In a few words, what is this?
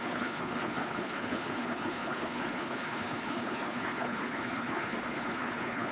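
surface grinder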